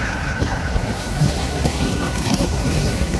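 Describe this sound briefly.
Low rumble of wind on the microphone.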